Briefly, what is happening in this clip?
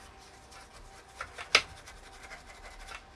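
Cloth and brush rubbing on an old circuit board, with scattered clicks and taps.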